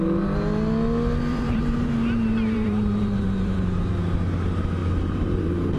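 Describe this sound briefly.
Sport motorcycle engine accelerating.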